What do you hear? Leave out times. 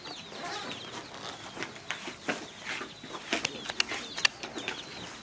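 Birds chattering and calling, with the clatter and rustle of bags and boxes being handled.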